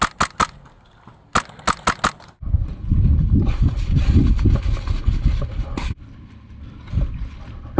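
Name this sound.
airsoft rifle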